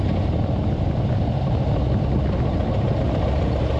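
Lifted 1989 Jeep Cherokee XJ driving on pavement, heard from under the front end: the steady low drone of its 4.6-litre inline-six engine mixed with the hum of its 35-inch mud-terrain tyres on the road.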